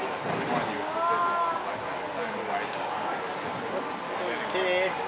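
Indistinct chatter of a crowd of people talking in a hall, with a few voices standing out briefly over the general babble.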